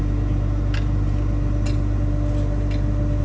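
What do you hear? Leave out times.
A heavy engine running steadily at constant speed.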